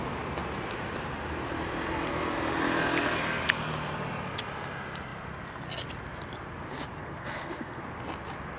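Steady street traffic, with a vehicle swelling past about one and a half to three and a half seconds in. Light clicks and scrapes of chopsticks on a foam plate come and go over it, the sharpest about three and a half seconds in.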